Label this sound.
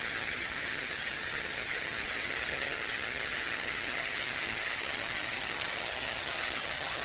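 stream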